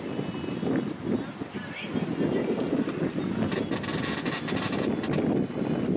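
Indistinct voices over outdoor background noise, with a burst of hiss from about four to five and a half seconds in.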